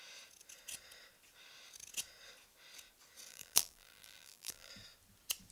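Ganzo G7392-CF folding knife blade shaving and hogging chips off a green wood branch: a run of short scraping strokes with a few sharp clicks, the loudest about three and a half seconds in.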